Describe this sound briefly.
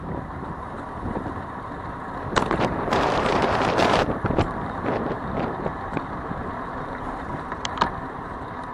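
City traffic and road noise heard from a moving bicycle, with wind on the microphone.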